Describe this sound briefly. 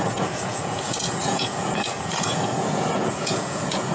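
Steel hammer striking rebar on a Doyle steel anvil, each blow ringing.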